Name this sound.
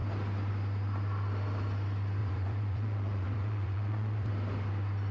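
electrical hum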